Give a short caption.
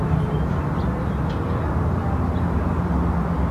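Steady outdoor city ambience heard from high up: a low, even rumble of distant traffic with a few faint, short bird chirps scattered through.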